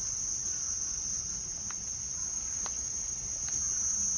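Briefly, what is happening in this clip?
Loud, steady high-pitched drone of singing insects.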